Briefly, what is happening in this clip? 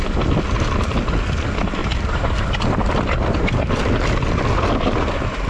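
Heavy wind buffeting a moving camera's microphone at speed, a steady rumbling roar, with scattered small rattles and clicks over rough ground.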